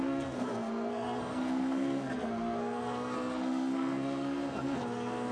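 Peugeot 106 kit car rally engine heard from inside the cabin, running hard at high revs. The revs drop sharply twice, about two and a half and five seconds in, then pick up again.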